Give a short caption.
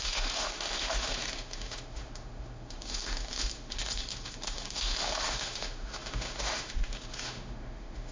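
Trading card pack wrappers crinkling and tearing as packs are ripped open by hand, in irregular bursts, with cards being handled between them.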